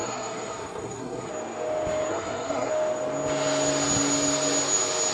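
Upright vacuum cleaner running on carpet: a steady motor whine over a rushing hiss, growing louder and fainter in turns. Just before the end there are a couple of sharp knocks and a short pitched cry.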